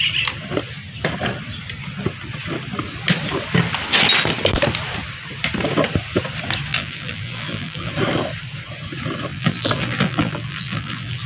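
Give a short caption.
Screwdriver and small steel parts clicking, tapping and scraping on an alternator's metal housing as it is taken apart, in scattered short knocks.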